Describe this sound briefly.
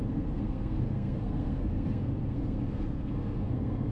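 Camper van cruising steadily on an open sealed road: a continuous low rumble of engine and tyre noise with no change in speed.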